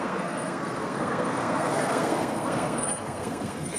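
A car approaching along the road and pulling up, a steady engine and tyre noise that swells about halfway through.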